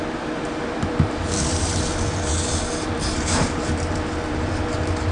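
Hobby servo motors of a six-axis robotic arm running a programmed motion sequence after a push-button start. A steady hum runs throughout, there is a click about half a second in, and the whirring of the servos grows from about a second in.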